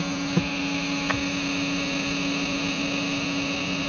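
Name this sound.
welding arc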